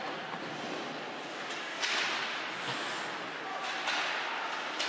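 Ice hockey play in an arena: skate blades scraping the ice in hissing spurts, the loudest about one and a half seconds in, with a few sharp knocks and indistinct voices calling.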